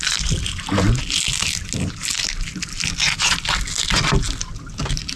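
Thick, tough skin being cut and peeled off a triggerfish by hand: a run of irregular crunching, scraping crackles.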